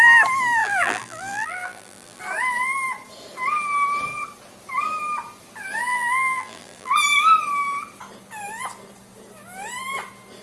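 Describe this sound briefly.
Newborn pit bull puppies crying.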